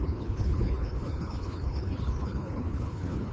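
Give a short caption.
Outdoor pond-side ambience: a steady low rumble of wind on the microphone, with faint bird chirps now and then.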